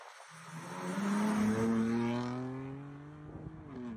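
BMW M2's turbocharged straight-six under hard acceleration as the car powers out of a corner, the engine note climbing slowly in pitch, loudest after about a second and a half, then fading as the car pulls away.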